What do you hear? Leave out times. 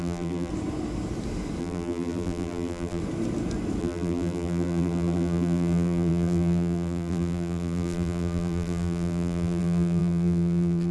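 Cabin noise of a Boeing 737 taxiing at low power: a steady rumble from the turbofan engines and airflow.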